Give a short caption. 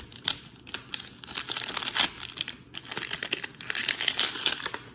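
Plastic wrapper of a trading-card value pack crinkling and tearing as it is pulled open, with the foil card packs inside rustling as they are handled.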